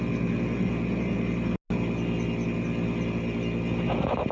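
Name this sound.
helicopter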